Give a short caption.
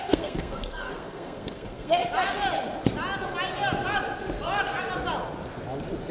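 Voices calling out in a large hall during a freestyle wrestling bout.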